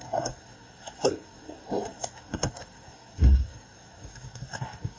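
Computer keyboard being typed on, scattered irregular key clicks as code is pasted and edited, with one duller, louder thump about three and a half seconds in.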